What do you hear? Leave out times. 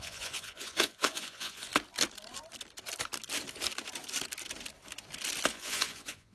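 Cardboard doors of a Milkybar chocolate advent calendar being torn and pulled open by hand, with foil wrappers crinkling.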